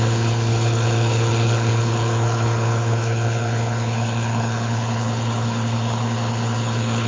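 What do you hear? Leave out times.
VEVOR oil-free twin-cylinder air compressor running.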